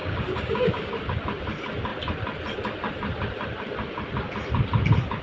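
Steady hum of a small motor with a light regular ticking, about five ticks a second.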